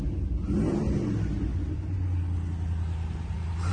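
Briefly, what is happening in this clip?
V8 engine of a 1981 Triumph TR7 running at idle just after starting, with a few brief swells in its note.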